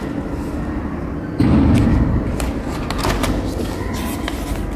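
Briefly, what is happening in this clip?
Stiff chart-paper pages of a handmade project file being turned by hand: rustling.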